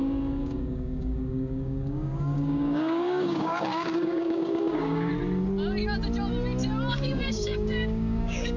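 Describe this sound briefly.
Supercar engines accelerating hard in a roll race, the note climbing in pitch and dropping back at each upshift several times over.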